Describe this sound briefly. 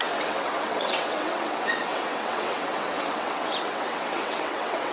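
Steady insect chorus holding several constant high-pitched tones over a continuous wash of background noise.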